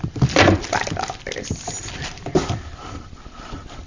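Hands handling small plastic slime containers and packaging on a desk: a few knocks, the loudest about half a second in, with rustling between.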